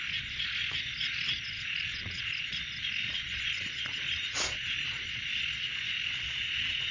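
Dense night chorus of frogs and crickets calling steadily, with fine fast trills above the frogs. A single sharp knock about four and a half seconds in.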